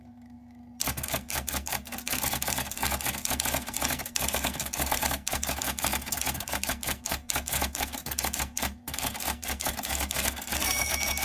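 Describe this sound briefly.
IBM Selectric III electric typewriter being typed on: a fast, continuous run of keystroke and typing-element clicks over the steady hum of its running motor.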